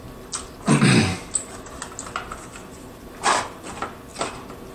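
A few scattered soft clicks close to the microphone, with one louder, short, low puff about a second in.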